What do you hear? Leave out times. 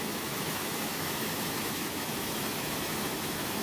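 Steady rushing of water falling into a pool, heard up close: the outflow released from a dam, pouring over a rocky bank like a small waterfall.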